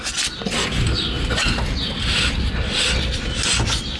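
Scattered light clicks and scrapes from hands and tools working on a coilover in the wheel well, with one sharper click about one and a half seconds in.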